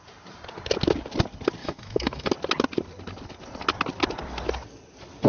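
Irregular sharp clicks and knocks of a plastic distribution-board cover being fitted back on and snapped into place.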